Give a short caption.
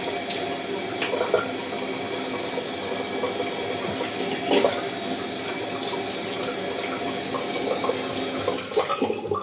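Bathroom tap running steadily into a sink while a man rinses his face, with short splashes now and then.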